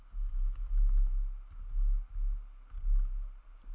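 Typing on a computer keyboard: a quick run of key clicks, with a louder low thudding underneath that swells and fades several times.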